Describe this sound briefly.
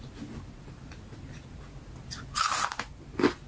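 Crisp dried fruit, vegetable and mushroom chips being bitten and chewed close to the microphone, in several spells of rapid crunches with short pauses between them.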